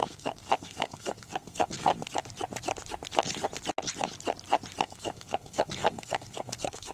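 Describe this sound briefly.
A hyrax chewing close up.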